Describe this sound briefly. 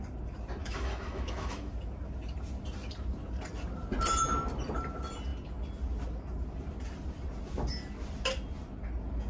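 Knife and fork cutting steak on a hot metal serving plate: scrapes and small clicks of the cutlery against the plate.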